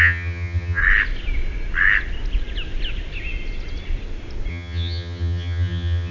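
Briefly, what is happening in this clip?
Small woodland birds singing and chirping continuously.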